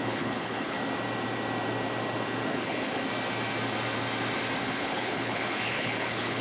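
Spindle of a Clausing Storm 1020SF vertical machining center running free at about 4000 RPM: a steady rushing noise with a thin high tone. A higher hiss joins about three seconds in.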